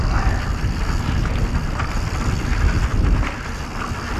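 Wind buffeting the microphone of a rider-mounted camera during a fast mountain bike descent, mixed with tyre and trail rumble; the rush eases about three and a half seconds in.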